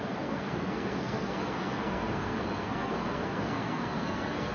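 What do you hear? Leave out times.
Steady background noise of a railway station, a constant hum and hiss.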